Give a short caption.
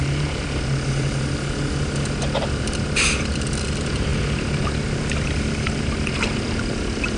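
A low, steady motor hum.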